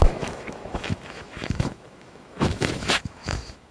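A few short knocks and clatters of objects being handled and set down at an altar: one just after the start, then a quick cluster about two and a half to three and a half seconds in.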